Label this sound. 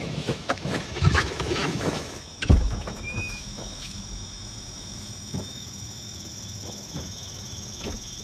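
crickets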